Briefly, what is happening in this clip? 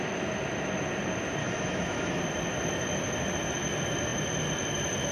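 E7-series Shinkansen train rolling slowly into the platform and braking toward a stop: a steady rumble of the passing cars with a high tone held throughout.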